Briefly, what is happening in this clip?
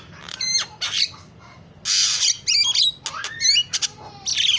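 Javan myna singing at full energy: a long, varied stream of whistles, gliding notes and harsh squawking chatter.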